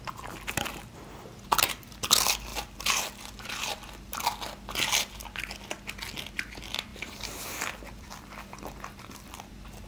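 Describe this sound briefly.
A dog crunching and chewing peanut butter toast, with licking between bites.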